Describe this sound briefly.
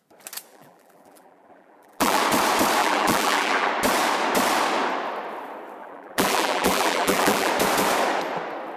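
Rifle gunfire.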